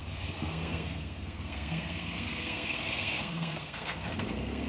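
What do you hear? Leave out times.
Rock-crawler buggy engine revving up and down again and again under load as it crawls up a steep rocky slope.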